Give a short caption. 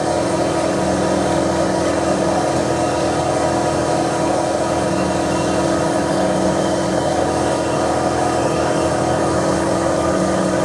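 Denford Novamill CNC milling machine running steadily, its spindle and axis motors driving a small end mill that cuts around the edge of a brass name plate.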